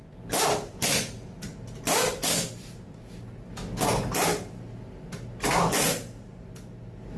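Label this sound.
impact wrench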